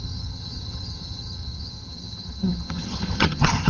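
Field insects, crickets among them, chirping steadily in high-pitched bands, one turning into a fast pulsing trill about one and a half seconds in. Near the end come two sharp cracks, the second much louder.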